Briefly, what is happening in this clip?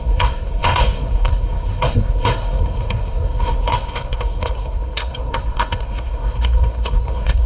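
Small, irregular clicks and taps of a precision screwdriver and gloved fingers on a laptop motherboard's screws and metal chassis as the board's screws are taken out.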